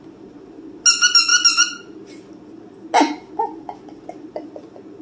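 Squeaker inside a plush dog-toy doll squeezed about a second in, giving a high, pulsing squeak that lasts about a second. A shorter sound and a few soft clicks follow about two seconds later.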